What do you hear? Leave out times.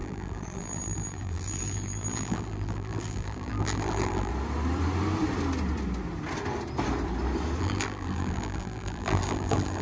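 CNG Peterbilt 320 garbage truck with an Amrep automated side loader, its engine revving up and down again and again to drive the arm's hydraulics as it picks up and dumps trash cans.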